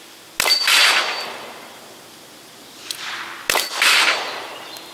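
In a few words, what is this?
revolver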